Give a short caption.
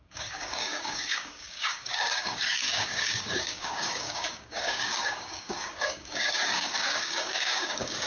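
Latex modelling balloons being twisted and handled: steady squeaking and rubbing of the inflated rubber as the balloon is twisted into segments and locked, with a couple of brief pauses.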